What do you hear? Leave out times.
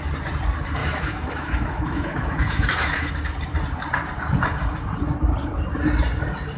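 Departing passenger train's coaches rolling away along the track: a steady noise of wheels on rails.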